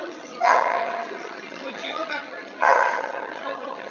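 A dog barking twice, two loud short barks about two seconds apart.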